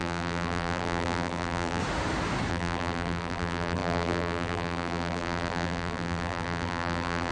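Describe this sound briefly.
Steady city street noise of electric trams and road traffic running.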